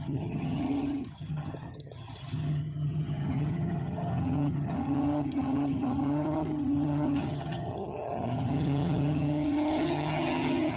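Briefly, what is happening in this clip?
Compact car engines in a demolition derby, revving hard up and down over and over as the cars push and ram one another in the mud, with brief lulls between bursts.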